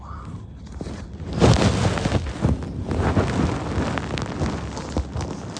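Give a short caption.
A package being handled for opening.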